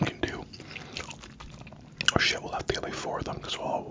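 Close-miked chewing of a mouthful of bacon cheeseburger: wet mouth sounds with many small clicks, louder for a moment a little past halfway.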